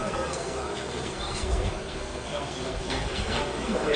Cl., Medellín, Belén, Medellín, Antioquia, Colombia - MetroPlus, recorrido estacion Universidad De Medellin - Los Alpes.
Es un paisaje muy contaminado auditivamente, donde hace alarde el constante bullicio humano y la maquinaria destinada para el transporte. Lo cual opaca casi totalmente la presencia de lo natural y se yuxtapone el constante contaminante transitar humano.
Valle de Aburrá, Antioquia, Colombia, September 2022